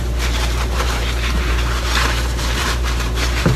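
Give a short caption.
Soft rustling and rubbing of a paper towel as strawberries are wiped dry by hand.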